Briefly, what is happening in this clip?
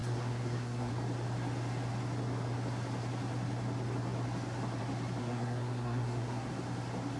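Kenmore 800 Series top-load washer running with a steady low hum.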